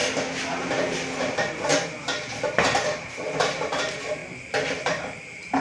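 A popcorn machine's metal kettle being tipped and set back by hand, with irregular metallic clanks and knocks of the pot and its fittings.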